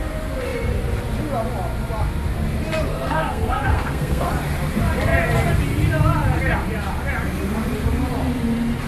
Beitou - The corner
The corner of people are preparing food
Beitou District, Taipei City, Taiwan, October 2012